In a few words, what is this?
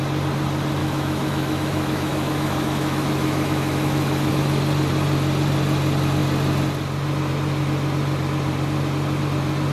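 car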